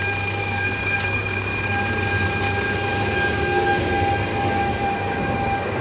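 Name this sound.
electric train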